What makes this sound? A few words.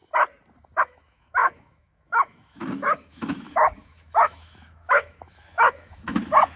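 dog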